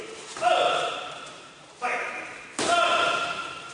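Three short shouted calls during kickboxing partner drills in a gym hall, each one trailing off. A sharp slap of a strike landing comes near three seconds in.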